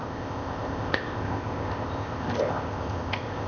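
A steady low hum with a few faint clicks and small handling noises as a glass of sparkling white grape juice is held and lifted.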